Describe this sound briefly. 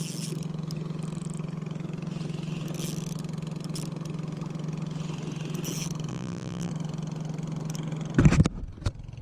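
Small fishing boat's engine running steadily, with a steady low hum.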